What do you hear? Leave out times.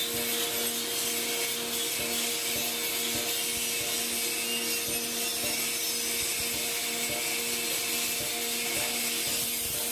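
Grinding machine running steadily, its abrasive wheel grinding metal: a constant hiss of abrasion over an even motor hum.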